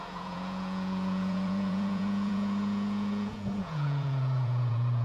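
Car engine held at high revs during a burnout, with the spinning tyres squealing under a steady hiss. About three seconds in, the revs dip briefly and settle at a lower steady pitch.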